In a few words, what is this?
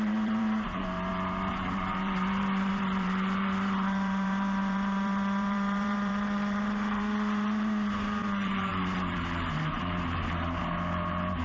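race car engine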